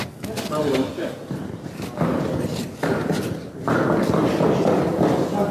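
Indistinct chatter of several people's voices in a hall, with a few light knocks in the first second.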